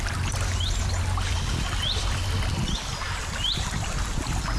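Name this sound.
birds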